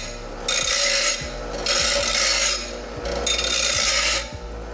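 Hand file rasping against a part in five slow strokes, each lasting most of a second with short pauses between, taking a sliver off so the part will fit.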